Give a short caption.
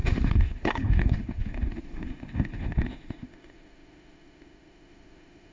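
Handling noise on a chest-worn action camera: jacket fabric rubbing and bumping against it, with irregular low thumps and sharp clicks.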